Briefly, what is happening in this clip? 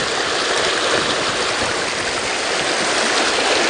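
A small creek running steadily over rocks.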